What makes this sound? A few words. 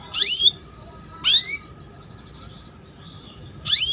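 canary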